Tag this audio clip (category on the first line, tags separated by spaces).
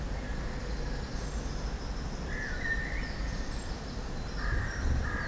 Soundscapes > Nature
alice-holt-forest artistic-intervention field-recording modified-soundscape nature phenological-recording raspberry-pi weather-data